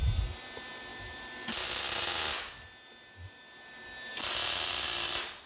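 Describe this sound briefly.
Welder tack-welding sheet-metal pieces onto a body panel.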